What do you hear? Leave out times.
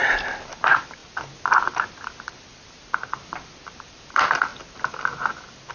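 Hands handling a small plastic FPV monitor and its metal mounting bracket while fitting them together: irregular small clicks, taps and brief scrapes.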